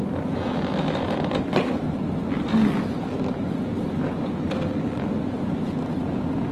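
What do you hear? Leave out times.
A steady low hum, with hands rubbing and pressing on a shirt over the upper back and a few soft clicks.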